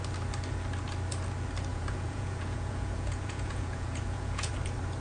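Scattered clicks of computer keyboard keys being pressed while code is edited, over a steady low hum.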